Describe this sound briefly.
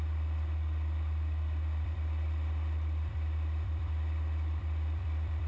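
Cessna 172's piston engine and propeller droning steadily in flight, heard loud from inside the cockpit.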